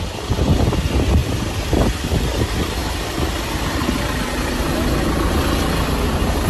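Vehicle engine and road noise, a low steady rumble heard from inside a moving vehicle, with a few brief knocks in the first two seconds.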